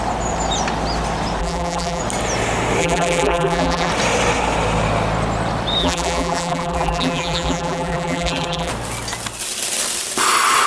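Outdoor ambience of birds chirping over a steady low mechanical hum. Near the end it cuts to a small room where a lit sparkler fizzes and crackles loudly.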